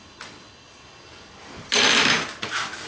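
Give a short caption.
Hands working tape and foam model-aircraft parts on a cutting mat: light clicks and rustles.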